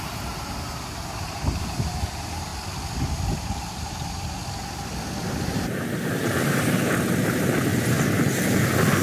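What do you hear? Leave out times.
Outdoor street traffic noise: a steady hum of passing cars and scooters.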